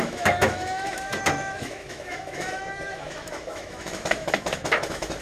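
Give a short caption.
Paintball markers firing across the field: sharp pops at irregular intervals, single and in short runs.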